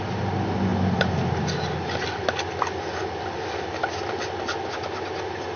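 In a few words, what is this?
stir stick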